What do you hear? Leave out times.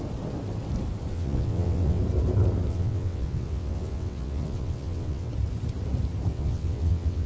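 Heavy rain pouring onto flooded ground, a steady hiss of drops splashing into standing water.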